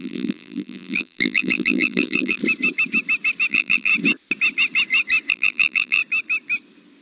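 Juvenile osprey calling: a rapid run of high, piping chirps, about seven or eight a second, starting about half a second in, breaking briefly midway and stopping near the end. This is the young bird's food calling, begging to be fed.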